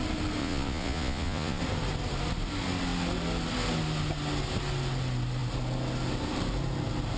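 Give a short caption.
Toyota MR2 race car's mid-mounted engine heard from inside the cockpit, rising in pitch and dropping back repeatedly as it is driven hard through the gears. Under it runs a steady hiss of rain and spray from the wet track.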